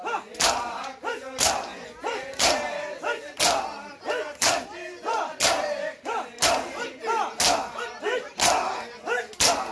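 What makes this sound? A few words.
chest beating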